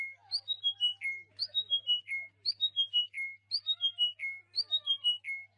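A caged bird singing one phrase over and over, about once a second: a high note stepping down through four or five quick notes to a held lower note. Fainter, lower gliding calls sound underneath.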